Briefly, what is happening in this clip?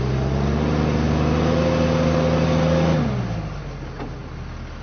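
Diesel engine of a military TRAM wheeled loader revving up under load and dropping back, over and over, as the loader pushes earth with its front blade.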